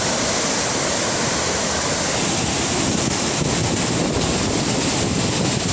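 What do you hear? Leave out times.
Typhoon floodwater rushing down a stepped concrete weir in a swollen river channel: a steady, loud rush of white water, the river in spate after a night of torrential rain.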